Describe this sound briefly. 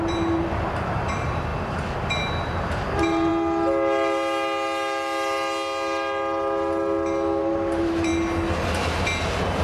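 Diesel locomotive multi-chime air horn sounding three long blasts.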